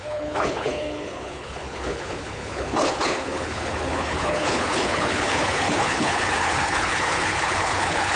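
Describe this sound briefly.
A KiHa 187 Super Matsukaze diesel express pulling into the platform.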